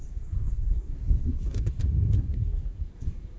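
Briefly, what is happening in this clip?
Knocks and thuds of a car's boot and doors being handled, a handful of sharp ones spread through, over a steady low rumble of wind and handling on the microphone.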